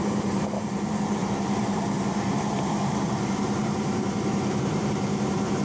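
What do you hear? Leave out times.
Tractor engine running steadily at a constant hum while a grain auger carries shelled corn, tipped from a truck into its hopper, up into a bin.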